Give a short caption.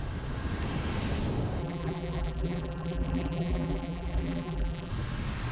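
A car driving on a wet road in heavy rain, with a steady low rumble of road and engine noise under a wash of tyre hiss.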